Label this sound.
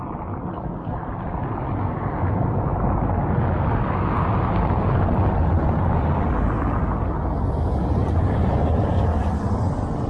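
car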